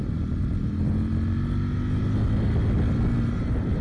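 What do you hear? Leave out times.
Enduro motorcycle engine running on the move with wind rush.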